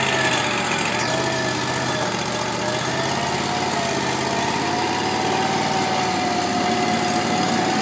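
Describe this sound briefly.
Engine of a Wood-Mizer LT40 portable sawmill idling steadily while the blade is not cutting.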